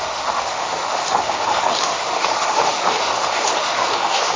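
Chicken curry simmering in an uncovered cast-iron skillet over embers: a faint bubbling hiss with many small pops.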